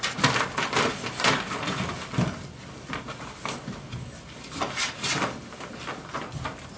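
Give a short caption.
Five-week-old Dogo Argentino puppies moving about a whelping box: many quick clicks and scuffles of paws and claws on the wooden floor and shredded paper.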